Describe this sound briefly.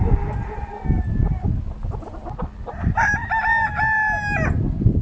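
Rooster crowing.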